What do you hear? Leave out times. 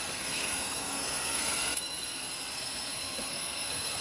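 Radio-controlled helicopter turning slow pirouettes in a low hover. The rotor and motor whine rise and fall in pitch as it turns, over a high steady whine.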